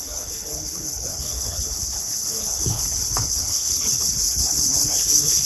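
Steady high-pitched insect chorus, growing louder over several seconds, with a low rumble underneath.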